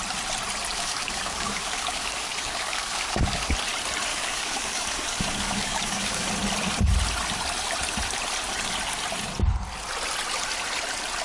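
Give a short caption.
Underwater water noise picked up by a submerged camera.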